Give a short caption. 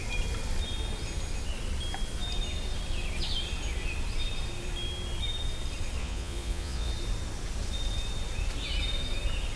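Outdoor ambience of scattered bird chirps and short calls over a steady low rumble.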